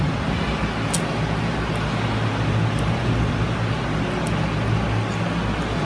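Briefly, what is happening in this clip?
Steady low mechanical hum over a constant background hiss, with a few faint ticks.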